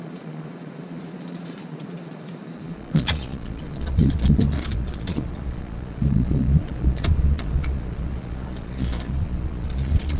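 A faint steady hum, then a sharp knock about two and a half seconds in, followed by irregular low thumps, rumbles and clicks: an angler moving about a boat and handling a fishing rod at its holder.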